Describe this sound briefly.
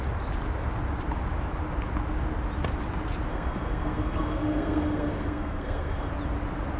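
Tennis ball struck by rackets in a rally on an outdoor hard court.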